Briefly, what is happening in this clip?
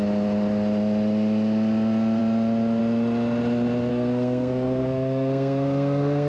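Triumph Trident 660's inline three-cylinder engine under way, with a steady rush of wind.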